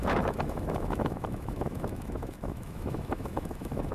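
Wind buffeting the microphone in uneven gusts, with a low rumble; the strongest gust comes about half a second in.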